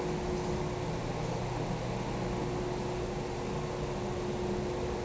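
Steady mechanical drone of a running machine: a constant hum over an even hiss, unchanging throughout.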